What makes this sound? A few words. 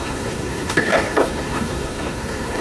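clicks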